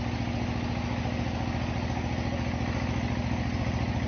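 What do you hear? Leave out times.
A small engine idling steadily, an even low hum.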